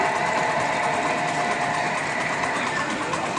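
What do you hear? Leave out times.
Small live-steam model engines running, a fast, steady mechanical clatter.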